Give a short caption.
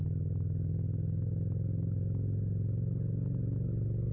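Yamaha MT-07's 689 cc parallel-twin engine running steadily at low, even revs while riding slowly in traffic.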